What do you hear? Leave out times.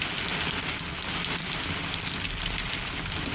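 Heavy rain and small hail drumming on a pickup truck's camper shell, heard from inside as a dense, steady patter of small impacts.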